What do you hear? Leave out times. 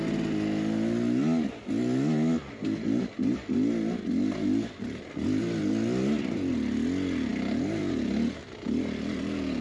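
Beta X Trainer 300 two-stroke dirt bike engine revved in repeated short bursts, its pitch rising and falling, under load on a steep climb through brush and deadfall.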